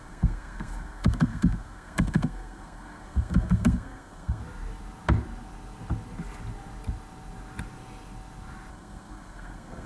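Computer keyboard typing and mouse clicks: a few short runs of key taps in the first half, then a single sharp click about five seconds in and a few light clicks after, over a faint steady hum.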